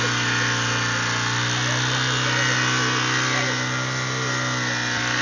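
A steady low mechanical hum that holds the same pitch and level throughout, with children's voices faintly over it.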